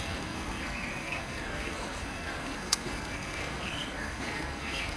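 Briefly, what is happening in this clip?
Small birds chirping repeatedly in short, quick calls over a steady low background noise.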